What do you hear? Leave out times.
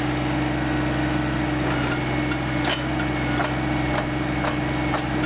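John Deere 2025R compact tractor's three-cylinder diesel engine running steadily while it powers the 270A backhoe digging a hole. A few short knocks and clicks sound over the steady engine noise.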